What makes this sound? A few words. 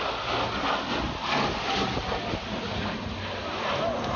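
jet engine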